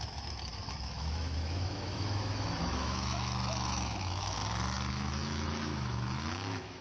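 Monster truck engine running hard, its pitch rising and falling several times in the second half as the throttle is opened and eased off while the truck drives around a dirt arena.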